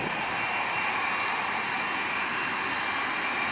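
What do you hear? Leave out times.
Jet engines of a British Airways Boeing 767-300, Rolls-Royce RB211 turbofans, running on the runway.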